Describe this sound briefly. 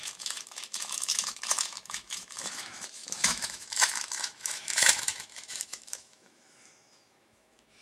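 Foil Pokémon booster pack wrapper crinkling and tearing as it is opened by hand.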